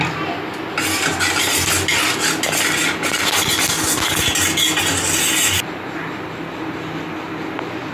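Wire whisk beating curd and water in a stainless-steel pot, its metal tines scraping and clicking against the pot. It runs for about five seconds, then stops.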